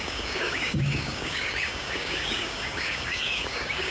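A flock of goslings peeping, many short chirps overlapping throughout. A single dull thump about a second in.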